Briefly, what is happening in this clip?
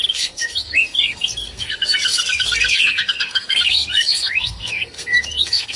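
Leafbirds (cucak ijo) calling noisily.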